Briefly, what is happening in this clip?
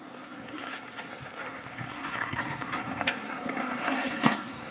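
Bicycle rolling over a dry, leaf-covered dirt trail: tyre crunch with scattered rattles and clicks.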